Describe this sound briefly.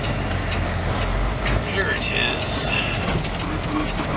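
Semi truck's diesel engine running at low speed, heard from inside the cab as a steady low rumble, with a light regular ticking over it.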